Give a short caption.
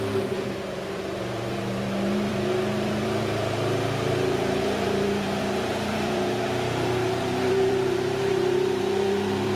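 2010 Chevrolet Suburban's 6.0L V8, running on natural gas, working hard under load on a chassis dyno, its note holding and shifting in steps.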